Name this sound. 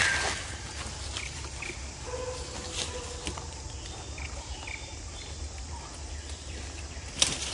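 forest ambience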